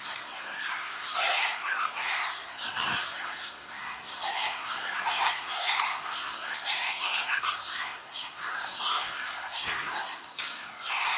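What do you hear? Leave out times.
A greater flamingo colony calling: many short overlapping honking calls, one after another with hardly a break.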